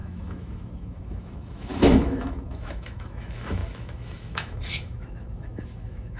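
A hotel room door's handle and latch clunk once, loudly, about two seconds in, followed by faint clicks and rustling.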